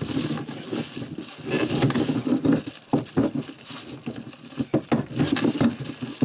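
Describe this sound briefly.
Continuous irregular rustling, crinkling and scraping as a hand and sleeve work inside an RV underbelly against foil bubble insulation and plastic water lines, reaching up to loosen the nut on the shower drain fitting.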